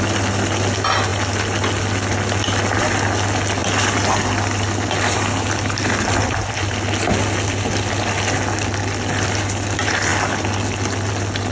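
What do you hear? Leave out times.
Prawn and courgette curry sizzling in a pot on the hob while a wooden spoon stirs it, with a few sharp knocks of the spoon against the pot. A steady low hum runs underneath.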